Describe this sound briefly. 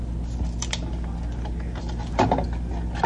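Paper and cardboard rustling and tapping from an empty corn muffin mix box and its paper inner bag being shaken out and handled.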